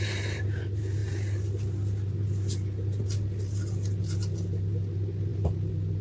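Steady low hum of room or equipment noise, with a short airy hiss at the start and a few faint ticks.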